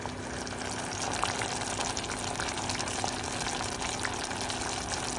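Rabbit pieces simmering slowly in dry white wine and olive oil in a stainless steel pot on a low gas flame: a faint, steady bubbling hiss with scattered small pops.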